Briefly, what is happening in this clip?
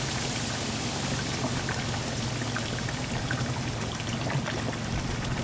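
Steady trickling and splashing of pond water as koi and goldfish feed at the surface.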